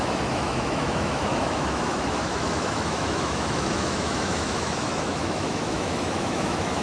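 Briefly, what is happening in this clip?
River water rushing steadily through a rocky gorge.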